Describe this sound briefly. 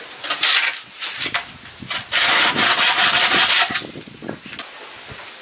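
Hand work on wood: scraping strokes.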